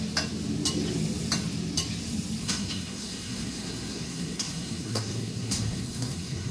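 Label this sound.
stir-frying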